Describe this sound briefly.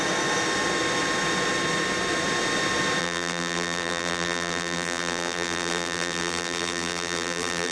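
Fryer ET-21 CNC toolroom lathe cutting a metal bar: a steady machine whine made of several constant high tones over an even cutting hiss.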